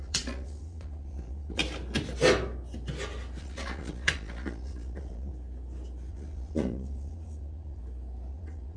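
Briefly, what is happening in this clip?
Hands handling an electric range cord's green ground wire and ring terminal at the range's metal terminal block.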